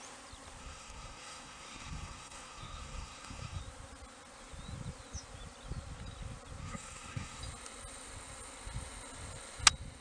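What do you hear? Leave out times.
Honeybees buzzing around a row of hives.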